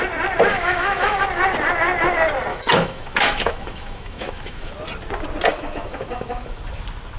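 Small motorcycle being pulled off its stand and pushed by hand: two sharp metal clanks about three seconds in, another near six seconds, and light rattles as it rolls.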